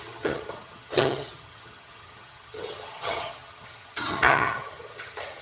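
Kitchen knife cutting a red bell pepper on a wooden cutting board: a few irregular knocks of the blade against the board, the loudest about four seconds in.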